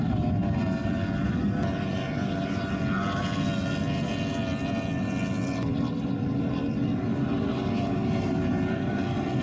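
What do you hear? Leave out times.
Formula 2 race powerboats' outboard engines running at high revs as the boats race past and round the turn buoys, several engines at once with their pitches wavering up and down.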